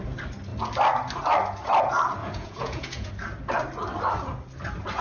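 Puppies barking during rough play: a string of short, high yapping barks that come in bunches of two or three.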